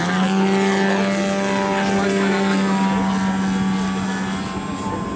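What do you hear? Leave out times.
Engine and propeller of a radio-controlled Extra 330SC aerobatic model plane, fluctuating during a low pass.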